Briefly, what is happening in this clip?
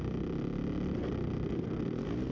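DLE 61cc single-cylinder two-stroke gasoline engine of an RC aerobatic plane, heard from an onboard camera under heavy wind buffeting. It runs at part throttle.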